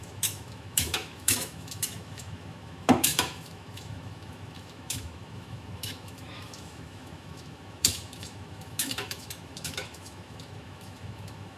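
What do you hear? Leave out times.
K'nex plastic rods and connectors on a spinning ceiling fan clattering.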